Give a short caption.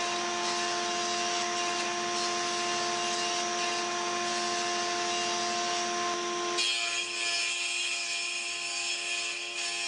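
Combination woodworking machine (jointer with a saw table) running with a steady motor whine.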